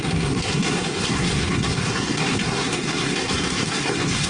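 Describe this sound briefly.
Rain falling steadily.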